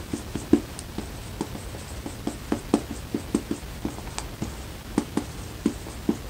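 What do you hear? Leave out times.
Felt-tip marker writing on a whiteboard: a quiet, irregular string of short taps and strokes as letters are drawn.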